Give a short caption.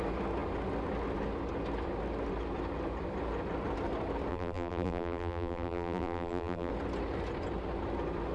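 Kubota KX080-3 excavator's diesel engine and hydraulics running steadily, heard from inside the cab.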